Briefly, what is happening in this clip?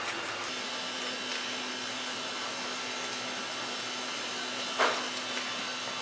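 Steady hum of bakery kitchen machinery and fans, which changes abruptly a couple of times, with scattered light clicks and knocks from work on the bench.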